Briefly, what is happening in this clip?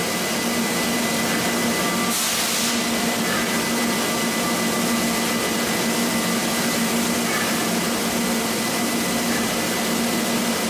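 Steady, even hiss of factory machinery running, with a low hum and a faint high whine held on one pitch.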